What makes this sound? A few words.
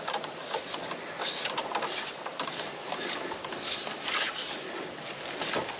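conduit handling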